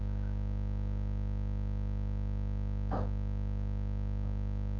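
Steady low electrical mains hum, with one brief faint sound about three seconds in.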